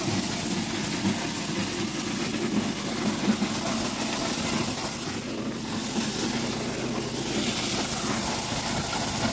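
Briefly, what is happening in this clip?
Small engine-driven maize sheller running steadily.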